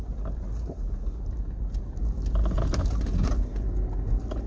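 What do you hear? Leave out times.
Toyota Land Cruiser Prado driving on a rough dirt forest track, heard from inside the cabin: a steady low rumble of engine and tyres, with scattered knocks and rattles as it goes over the bumps.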